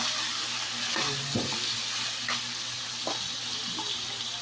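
Chicken pieces sizzling as they sauté in oil in a metal wok, with a steady frying hiss. A metal spatula stirs them, clicking sharply against the wok a few times.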